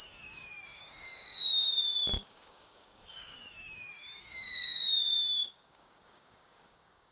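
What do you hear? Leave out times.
Funke Mini Cuckoo multi-effect firework fountain.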